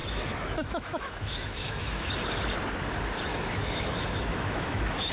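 Wind buffeting the microphone, a steady rushing noise with low rumbling thumps, with a brief voice sound about a second in.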